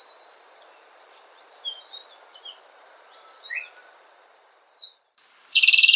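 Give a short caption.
Mountain wren (Troglodytes solstitialis) singing.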